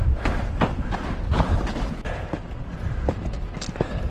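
Footsteps in ski boots and the plants of trekking poles of a person walking uphill: irregular crunches and taps, about one every half second, over a low rumble of wind on the microphone.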